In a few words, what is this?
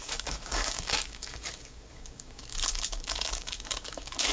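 foil wrapper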